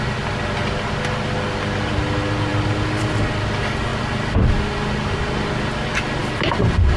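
Knocks and clicks of a fishing reel's side case and frame being pressed and worked together as the parts are fitted: one sharp knock about halfway through, then a quick cluster of knocks near the end, over a steady low hum.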